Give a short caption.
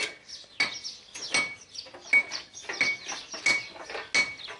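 Metal shovel blade scraping and striking hard, stony ground: a run of irregular sharp clinks, several with a brief metallic ring.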